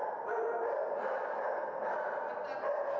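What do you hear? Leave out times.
Many dogs in a tiled kennel hall barking and yelping over one another in a continuous din.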